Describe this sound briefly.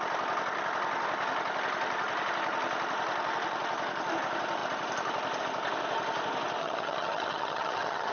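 Portable drum concrete mixer's small single-cylinder stationary engine running steadily.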